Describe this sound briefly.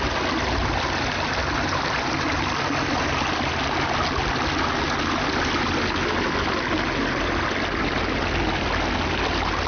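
Shallow river water running steadily over and between sand-filled sacks, a continuous rush.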